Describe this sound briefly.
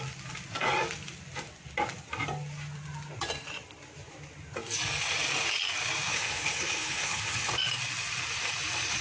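Ham pieces frying in a nonstick frying pan.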